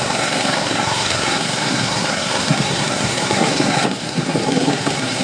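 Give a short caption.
Small feed mixer's Kohler 25 hp gasoline engine running steadily under load while the tub tumbles hay.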